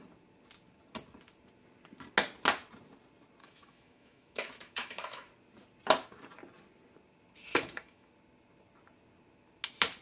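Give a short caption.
Irregular sharp clicks, snaps and taps as small laser-cut pieces are pushed out of laser-cut plates by hand and the parts are set down on a wooden workbench.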